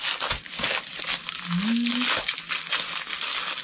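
White plastic packaging crinkling and tearing as it is pulled open by hand, in irregular crackles. A short hum of a voice about one and a half seconds in.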